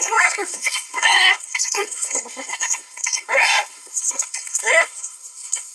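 Spotted hyenas and African wild dogs calling while the dogs harass the hyenas at a carcass: repeated squealing cries that rise and fall in pitch, one held longer about one and a half seconds in, over a steady scatter of high, thin chirps.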